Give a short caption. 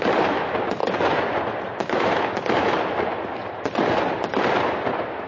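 Fireworks display with aerial shells bursting in quick succession.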